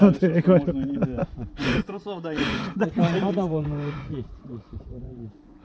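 People talking in Russian; the talk thins out near the end.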